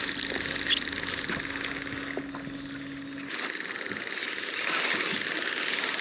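Outdoor ambience on a lake: a steady low hum that stops about three seconds in, followed by a bird's rapid series of high, down-slurred chirps.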